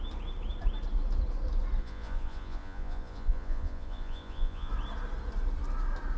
all the mornings of the ... - feb 16 2013 sat
16 February 2013, 09:24